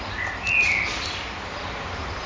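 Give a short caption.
Birds chirping over a steady low background noise.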